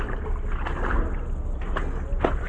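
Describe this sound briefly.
Shallow creek water trickling over rocks, with a steady low rumble on the microphone and a few faint clicks.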